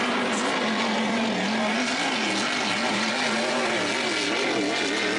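Vintage racing hydroplane engines running flat out, with a loud engine note whose pitch wavers up and down over a steady rush of noise.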